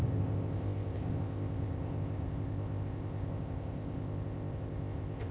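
Steady low mechanical hum of room equipment, with a single faint click about five seconds in.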